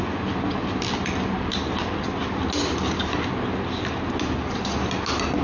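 Metal spoon clinking against bowls in a few sharp separate clicks, the loudest about two and a half seconds in and three quick ones near the end, over a steady low hum.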